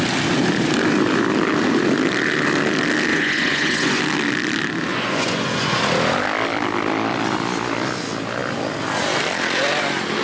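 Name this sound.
motorcycles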